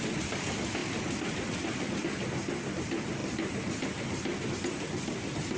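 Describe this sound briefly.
High-speed folder-gluer box machine running, its belts and rollers giving a steady whirr and hiss.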